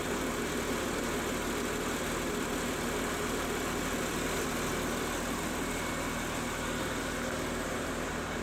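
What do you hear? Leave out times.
Honda Pilot's 3.5-litre VTEC V6 engine idling steadily.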